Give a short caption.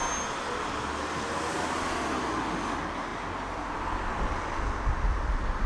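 Two-car electric tram passing at close range, its steel wheels rolling on the rails with a steady rumbling hum.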